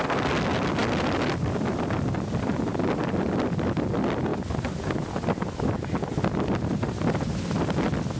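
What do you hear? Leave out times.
Loud wind buffeting the microphone over the steady roar of Niagara Falls and its churning water, heard from the open deck of a tour boat in the spray.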